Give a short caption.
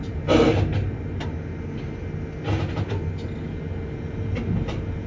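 Steady low drone of tower crane machinery heard inside the operator's cab while the crane moves a concrete bucket.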